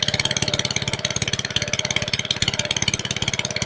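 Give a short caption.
Small diesel engine running steadily as it drives a water pump, drawing water out of a pond through a long pipe; an even, fast chugging with no change in speed.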